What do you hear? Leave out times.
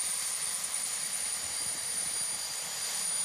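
Turbomeca Astazou XIVH turboshaft of an SA342J Gazelle helicopter running with the main rotor turning: a high turbine whine over a steady rushing noise.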